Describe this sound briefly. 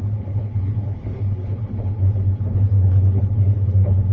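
The Sunrise Izumo 285 series electric sleeper train running along the line, heard from inside a compartment.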